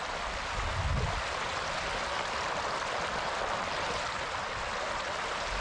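Steady rush of flowing water, with two low thumps, one about half a second in and one near the end.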